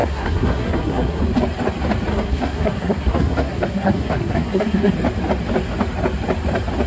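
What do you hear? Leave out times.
Harz metre-gauge steam train under way, heard from a carriage near the front: rapid rhythmic chuffing from the locomotive and clatter of wheels over the rails, with steam hiss.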